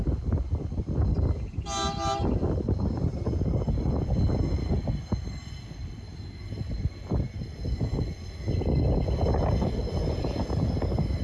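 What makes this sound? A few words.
cane train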